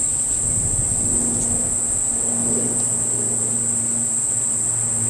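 A steady high-pitched whine over a low steady hum, with a few faint light ticks.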